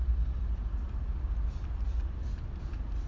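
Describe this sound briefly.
A small pump spray bottle of car perfume spritzed onto a paper cabin air filter.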